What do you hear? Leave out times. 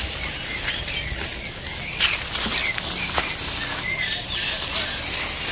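Dry branches and dead leaves being picked up and moved, with scattered faint knocks and rustles over steady outdoor background noise.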